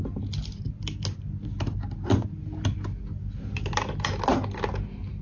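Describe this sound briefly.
Paper and a spiral-bound notebook handled on a desk: scattered rustles, scratches and light knocks.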